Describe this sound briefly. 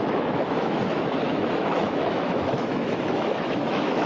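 Whitewater rapids rushing and splashing around a kayak's bow as it runs a Class II–III river, a loud, steady rush of water with spray hitting close to the microphone.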